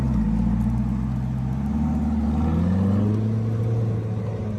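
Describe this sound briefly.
2023 Chevrolet Corvette Stingray C8's 6.2-litre LT2 V8 exhaust note as the car pulls away.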